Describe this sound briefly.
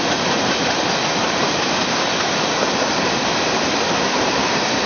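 Cars of a passing manifest freight train, covered hoppers and tank cars, rolling by close at hand: a steady, loud noise of steel wheels running on the rails.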